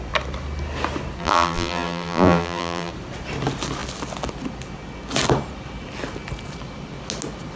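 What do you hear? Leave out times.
Homemade glitter slime being pressed and kneaded by hand on a tabletop.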